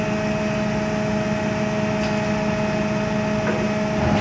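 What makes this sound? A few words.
garbage truck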